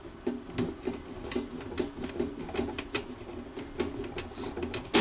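Irregular clicks, knocks and rattles of a screwdriver and metal parts being handled inside a resin printer's metal base, with one louder clatter about five seconds in.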